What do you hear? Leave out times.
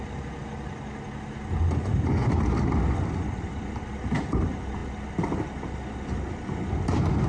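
McNeilus rear-loader garbage truck on a Mack TE chassis at work, its diesel engine running under the packing mechanism.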